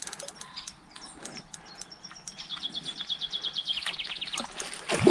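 Fishing reel's ratchet clicking in an even run, about ten clicks a second, while a hooked carp is being played. There is a brief bump near the end.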